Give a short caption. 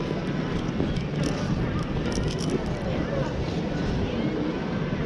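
Steady rumble of air and motion on a neck-mounted GoPro's microphone while ice skating, with skate blades scraping the ice, scattered sharp clicks and the murmur of other skaters' voices.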